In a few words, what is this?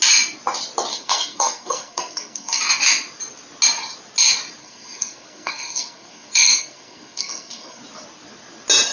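bowl and pot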